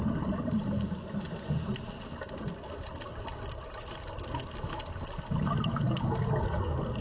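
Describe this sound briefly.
Underwater sound of scuba divers breathing out through their regulators.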